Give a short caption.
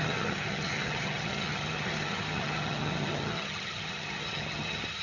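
F-35A Lightning II jet engine running at taxi power, a steady high whine over a low rumble.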